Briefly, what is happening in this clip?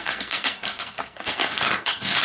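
A paper Lego parts bag being crinkled and torn open.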